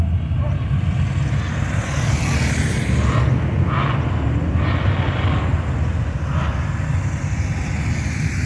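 Police motorcycles riding past one after another, the nearest going by about one and a half to two and a half seconds in, over a steady low rumble.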